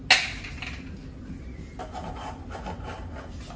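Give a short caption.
Plastic measuring cups clacking and knocking against a tile floor as a baby handles them while crawling. The knocks come in scattered clusters.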